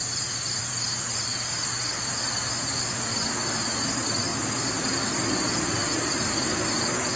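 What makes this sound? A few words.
insects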